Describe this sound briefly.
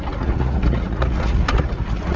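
Car's tyres rolling slowly over a rough, rocky dirt road, heard from inside the cabin: a steady low rumble with frequent small clicks and knocks from stones and rattling.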